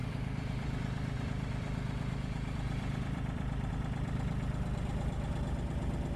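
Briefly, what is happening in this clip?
Komatsu WA20-2E wheel loader's small three-cylinder diesel (1,200 cc, 22 ps) idling steadily, heard from inside the cab.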